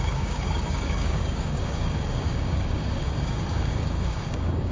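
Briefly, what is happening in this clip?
Small boat under way: a steady engine rumble, with wind buffeting the microphone and the rush of water along the hull.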